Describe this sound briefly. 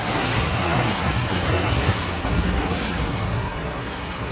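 Multistorey tower block collapsing.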